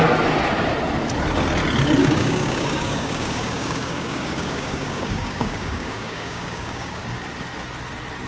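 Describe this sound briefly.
Road traffic.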